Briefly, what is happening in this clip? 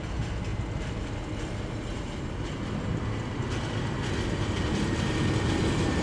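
A PKP Cargo diesel locomotive passes at low speed.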